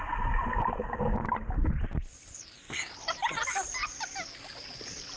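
Pool water heard through an action camera held underwater: a muffled rumble with a steady hum. About two seconds in, the camera breaks the surface and splashing, sloshing and dripping water take over.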